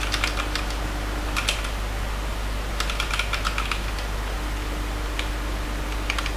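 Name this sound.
computer keyboard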